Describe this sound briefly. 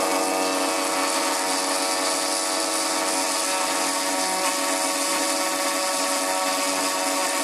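Self-made high-speed milling spindle, driven by a brushless motor, running with a steady whine while a small end mill cuts 7075 aluminium.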